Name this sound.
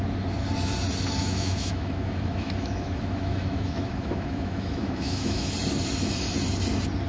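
spray can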